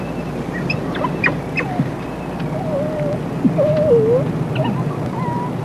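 African wild dog pup calling: a few sharp squeaks, then wavering whines that bend up and down in pitch.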